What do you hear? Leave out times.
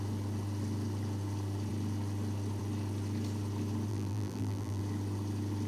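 Electriq EQDWTTGF tabletop dishwasher running its wash.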